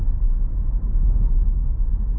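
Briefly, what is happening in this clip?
Steady low rumble of a car driving along a highway, with engine and road noise.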